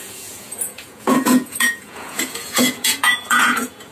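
Metal kitchen pots and utensils clattering and clinking as they are handled: a run of about eight sharp knocks, some ringing briefly.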